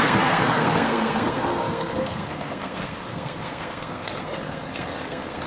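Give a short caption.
Steady rain falling.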